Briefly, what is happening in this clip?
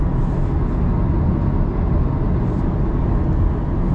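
Steady road, tyre and wind noise heard inside the cabin of a 2022 Audi A3 35 TFSI cruising on a highway, with its 1.5-litre turbocharged four-cylinder humming underneath.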